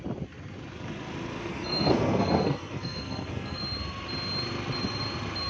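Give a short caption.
A vehicle driving along a wet road: steady tyre and road noise.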